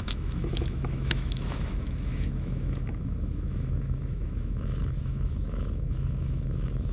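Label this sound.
cat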